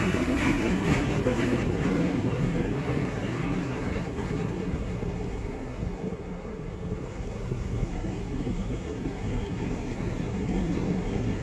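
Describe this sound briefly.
Automatic car wash heard from inside the car: rotating brushes scrubbing over the windscreen and water spraying on the glass, a steady rumbling wash.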